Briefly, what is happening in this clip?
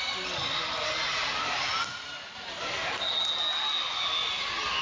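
Busy indoor volleyball gym: many overlapping voices of players and spectators, and volleyballs being hit and bouncing off the hard court floor, echoing in the large hall.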